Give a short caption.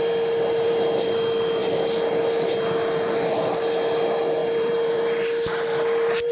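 Milwaukee M18 Gen 1 cordless wet/dry vacuum.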